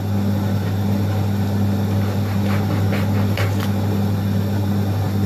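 Kitchen knife trimming lamb trotters on a wooden cutting board, with a few faint clicks of the blade near three and a half seconds in, over a steady low hum.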